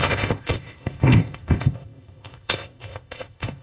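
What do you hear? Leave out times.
Oracle cards being shuffled and handled: a quick, irregular run of card flicks and taps.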